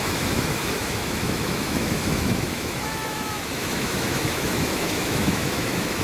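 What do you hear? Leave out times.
Rushing whitewater of a rocky mountain stream, a steady even rush of water.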